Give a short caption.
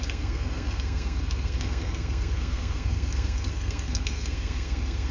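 Fried rice sizzling in a non-stick wok.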